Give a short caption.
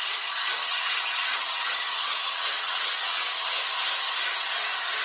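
LNER Class A3 Pacific steam locomotive 60103 Flying Scotsman hissing steam, a loud, steady hiss.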